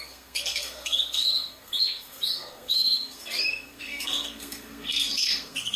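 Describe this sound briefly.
Linnet × canary hybrid singing.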